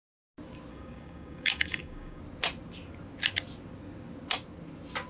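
Loose Moondrop linear keyboard switches clicking one at a time: five sharp plastic clicks about a second apart, the last one softer, over a faint room hiss.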